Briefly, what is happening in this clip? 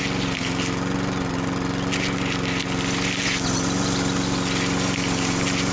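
Small DC electric motor of a miniature homemade sunflower seed huller running at a steady whine.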